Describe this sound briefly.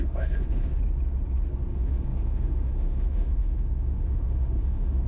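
Steady low rumble of a Troller 4x4 under way at road speed, engine and tyre noise heard from inside the cabin.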